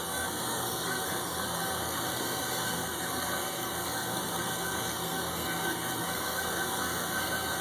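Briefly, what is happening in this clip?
Metal lathe running at a steady speed, a continuous mechanical hum with a faint steady whine, while a dial indicator checks how true the case runs in the chuck.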